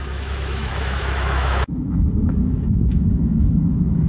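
Light aircraft on the runway: a rushing engine noise that grows steadily louder. About two seconds in it cuts off suddenly and gives way to a low, uneven rumble.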